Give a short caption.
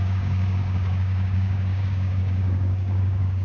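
Chevrolet 509-cubic-inch big-block V8 with a solid roller cam idling steadily through dual 3½-inch exhaust and Edelbrock mufflers, in a 1982 Corvette.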